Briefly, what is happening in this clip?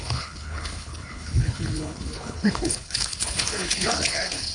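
Mountain bike rolling down a dirt forest singletrack: a steady low rumble from the tyres and wind, with irregular sharp clicks and rattles from the bike as it rides over roots and bumps.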